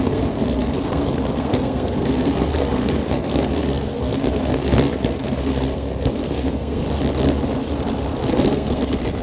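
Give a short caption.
Road bicycle tyres rolling fast over a loose gravel road, a steady crackling patter of stones with rumble and rattle, heard from a camera mounted on the bike. Wind rushes over the microphone throughout.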